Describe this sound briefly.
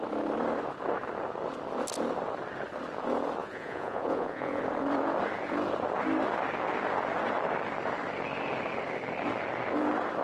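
KTM 350 EXC dirt bike's single-cylinder four-stroke engine revving up and down as the bike is ridden along a rough trail.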